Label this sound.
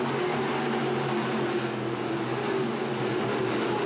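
race cars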